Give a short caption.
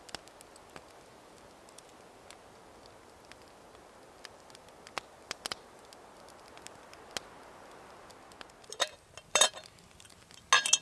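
Campfire crackling with scattered small pops, while the iron handle and lid of a hanging iron pot clink as coffee is poured from it into a cup.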